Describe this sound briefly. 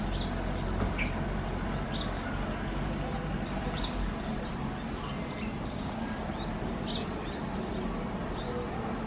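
Tractor engine running steadily.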